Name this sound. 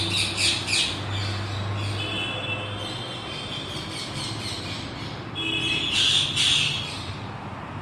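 parrot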